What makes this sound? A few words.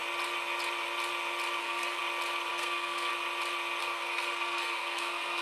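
film projector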